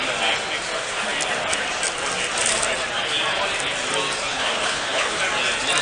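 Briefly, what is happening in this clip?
Steady babble of many voices in a crowded convention hall, with scattered crinkles and clicks of foil trading-card pack wrappers being torn open and handled close by.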